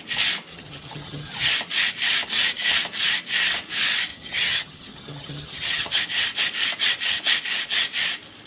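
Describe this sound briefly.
Stiff bristles of a 360-degree chain brush scrubbing a motorcycle drive chain.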